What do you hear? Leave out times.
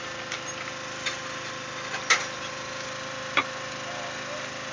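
Steady hum of a small engine running.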